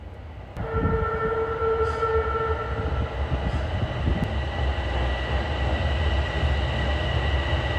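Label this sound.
subway train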